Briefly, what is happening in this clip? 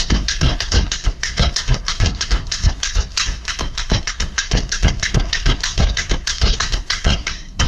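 Jaccard 48-blade spring-loaded meat tenderizer jabbed rapidly and repeatedly into a steak on a plastic cutting board.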